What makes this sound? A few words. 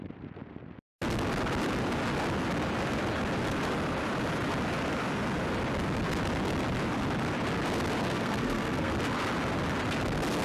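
flight deck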